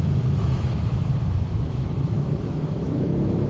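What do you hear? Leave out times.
Loud, steady low rumble.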